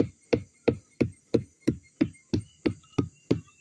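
A mallet beating the flower stalk of a sugar (aren) palm in a steady rhythm, about three dull knocks a second. This is the even all-round pounding that brings the stalk on to give palm sap (nira) for tapping.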